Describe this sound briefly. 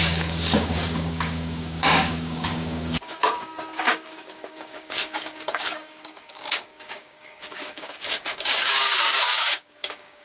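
Metal clinks, knocks and rattles of steel tubing and tools being handled and clamped in a drill-driven tube notcher.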